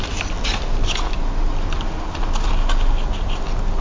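Irregular small clicks and scrapes of hands gripping and turning over a plastic 1/16-scale RC military buggy, fingers feeling over its body while searching for the power switch.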